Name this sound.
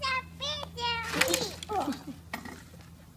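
child voice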